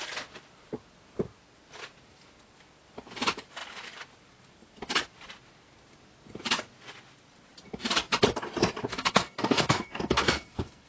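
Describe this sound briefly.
Metal folding-leg brackets being handled on a plywood workbench: irregular clicks, clinks and knocks, with plastic packaging rustling.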